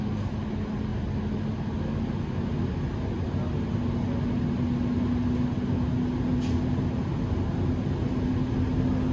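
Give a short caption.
Steady hum and air-conditioning noise inside a Dubai Metro train standing at a station before departure.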